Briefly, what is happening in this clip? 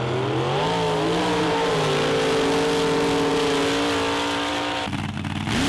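Mud drag trucks and buggies running hard down a mud pit, their engines revving up and rising in pitch under full throttle. The sound jumps abruptly between separate runs several times.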